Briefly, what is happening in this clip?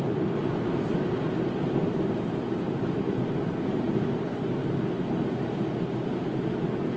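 Car cruising at highway speed: a steady, even low rumble of road and tyre noise.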